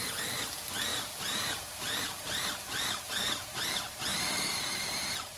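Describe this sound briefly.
Small electric mini food processor pulsed to mash canned pinto beans and garlic.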